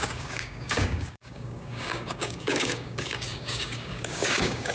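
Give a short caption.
Unboxing handling noise: cardboard box packaging being opened with rustling, scraping and a few sharp knocks.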